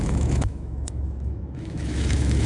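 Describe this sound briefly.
Rustling and tearing of ornamental grass blades being worked by hand.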